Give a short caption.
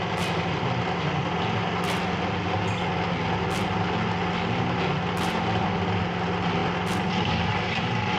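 PTH MicroCrusher Trail stone crusher on a remote-controlled tracked carrier, its engine running steadily under load while the rotor grinds through trail soil and stone.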